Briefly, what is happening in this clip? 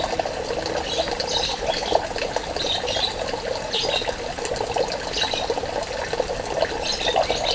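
Water pouring and trickling steadily into a small fish pond, a continuous splashing.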